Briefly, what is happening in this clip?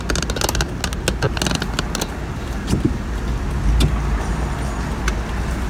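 Car interior: the car's steady low rumble while driving slowly.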